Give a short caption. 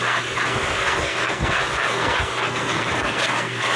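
High-velocity pet dryer blowing air through its hose and nozzle onto a dog's coat: a steady motor hum under a loud rushing hiss that keeps rising and falling as the nozzle moves through the fur.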